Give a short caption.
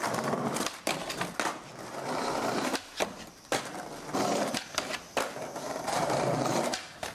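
Skateboard wheels rolling over tiled paving stones, with repeated sharp clacks of the tail popping and the board landing as tricks are tried.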